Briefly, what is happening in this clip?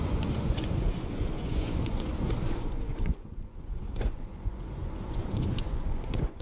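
Wind rushing over the microphone of a camera riding along on a BMX bike, over the steady rumble of tyres rolling on asphalt, with a few light clicks and knocks.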